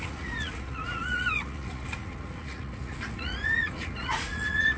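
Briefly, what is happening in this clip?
Newborn pug puppies squeaking while they nurse.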